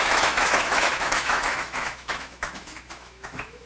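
Audience applause dying away: a dense clapping thins to a few scattered claps by about three seconds in and fades out near the end.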